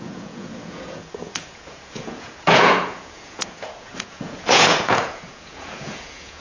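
Handling noise: a few sharp clicks and two loud, short swishes about two seconds apart, each fading quickly, over a faint steady hum at the start.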